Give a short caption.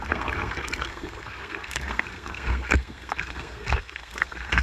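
Rushing whitewater around a kayak running rapids, with repeated paddle strokes and splashes slapping the water and the boat, over a steady low rumble on the microphone.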